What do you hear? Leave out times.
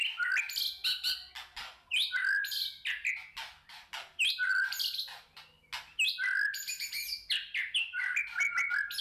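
White-rumped shama singing in full voice: a long, varied string of whistled phrases run together with fast, harsh clicking chatter, broken by a few short pauses.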